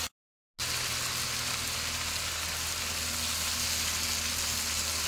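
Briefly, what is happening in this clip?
Beetroot, carrot and potato pieces sizzling steadily in hot oil in a pan as they are stirred, over a steady low hum.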